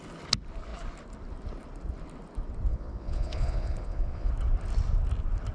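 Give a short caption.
Wind noise on the microphone, a low uneven rumble.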